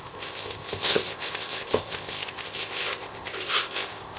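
Clear plastic packaging bag crinkling as it is torn open and a fabric magazine pouch is pulled out of it. It comes as a run of rustling bursts, with sharper crackles about one and two seconds in.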